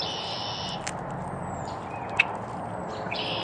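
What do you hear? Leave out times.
Wild birds calling around a feeder.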